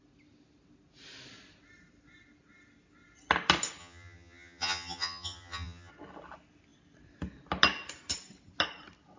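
Metal spoon clinking and scraping against a ceramic bowl while stirring jelly crystals, in a run of irregular sharp knocks after a short soft hiss at the start.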